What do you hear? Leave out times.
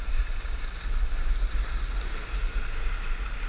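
Wind buffeting the microphone of a point-of-view camera while riding downhill on snow: a steady, gusting low rumble.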